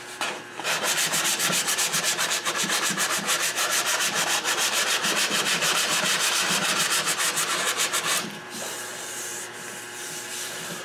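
Hand sanding with a folded sheet of sandpaper over an oak chair leg and its glued-in spline, working the patch down flush: quick, even back-and-forth strokes, several a second, that stop about eight and a half seconds in.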